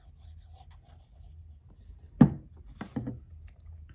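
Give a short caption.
Soft rustling of a paper cutout being handled and glue squeezed from a plastic school glue bottle, over a low steady hum.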